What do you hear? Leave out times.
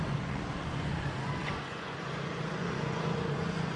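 Kobelco hydraulic excavator's diesel engine running under digging load, its note swelling and easing in several stretches as the arm and bucket work.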